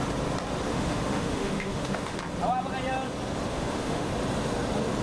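Metal spatula and ladle stirring a large wok of simmering spicy sauce, with a few sharp clinks of metal on the wok in the first half, over a steady rushing background noise.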